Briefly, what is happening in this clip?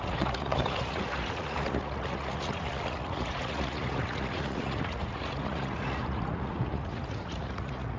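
Wind buffeting the microphone over water sloshing against a kayak's plastic hull, a steady rushing noise with faint scattered ticks.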